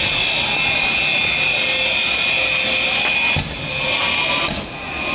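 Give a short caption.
Several steady, high-pitched alarm tones sounding together in the street after a bomb blast.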